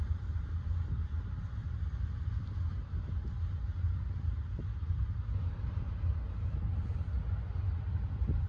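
Steady low rumble of a passing Union Pacific double-stack intermodal freight train, heard from a car.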